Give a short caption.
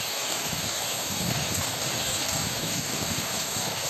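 Steady rain falling on trees, roofs and the yard, an even hiss.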